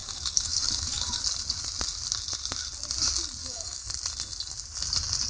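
Okra fritters in rice-flour batter sizzling in a little oil in a karai: a steady frying hiss with a few small pops.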